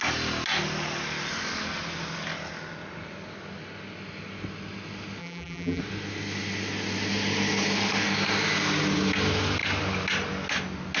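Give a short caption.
Hammer blows on wood.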